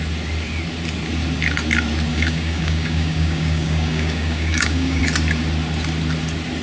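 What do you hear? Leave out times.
Red fox cub crunching and chewing dry food pellets.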